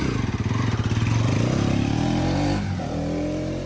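Bajaj Pulsar NS200 single-cylinder motorcycle pulling away and accelerating. The engine note rises, drops once about three seconds in, rises again, and gets quieter near the end as the bike rides off.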